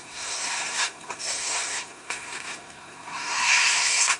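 Fingers rubbing and pressing along the folded edge of a polystyrene foam pizza tray, a dry rasping hiss in three strokes, pressing down the hot-glued seam. A sharp click near the end is the loudest sound.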